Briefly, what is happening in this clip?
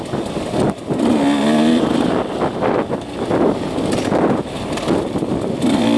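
KTM 150 SX two-stroke single-cylinder dirt bike engine being ridden hard, revving up and dropping back again and again, its pitch climbing with each pull of the throttle. Scattered knocks and rattles from the bike over the bumpy trail.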